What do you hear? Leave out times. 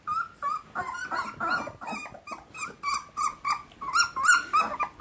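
Young puppies play-fighting, giving high-pitched yips, squeals and squeaky little growls: their first attempts at growling and barking.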